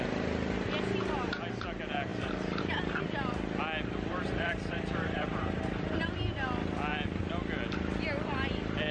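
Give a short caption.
Small gasoline engine of a Tomorrowland Speedway ride car running steadily under way, with voices and laughter over it.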